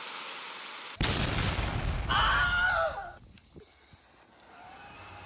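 High hiss of a lit firework fuse, then a small fountain firework igniting about half a second in with a sudden loud rushing blast. A shrill wavering screech rides on top for about a second before the sound settles to a quieter hiss.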